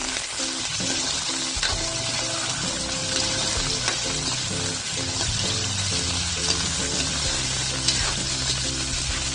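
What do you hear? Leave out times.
Shrimp and cabbage sizzling steadily in a hot pan as they are stir-fried, with a few sharp clicks of the metal spatula against the pan.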